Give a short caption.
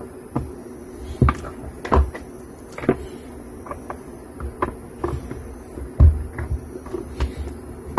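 Handling noise from a charger cable and plug being fitted to a scooter battery pack and the charger brick being moved on a silicone work mat.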